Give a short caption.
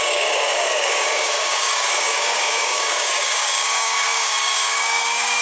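Motorized 1:4 scale Haynes Porsche flat-six model engine kit running: its small electric motor whirring as it drives the plastic crankshaft, pistons and valves, with a whine that wavers up and down in a slow, regular cycle.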